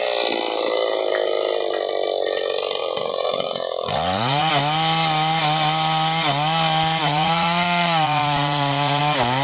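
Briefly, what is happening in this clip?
New West 628 two-stroke chainsaw running at high revs while bucking a sengon log. The engine note dips repeatedly as the chain bites into the wood and climbs again as the load comes off, with a few abrupt jumps in the sound.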